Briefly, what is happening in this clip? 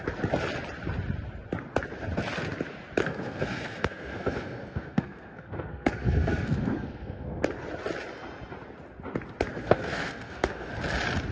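Fireworks and firecrackers going off.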